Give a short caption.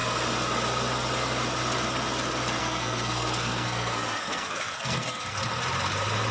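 JCB backhoe loader's diesel engine running under load while the front bucket pushes and levels the ground, its engine speed stepping up and down.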